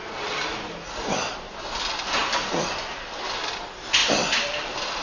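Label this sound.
leg press machine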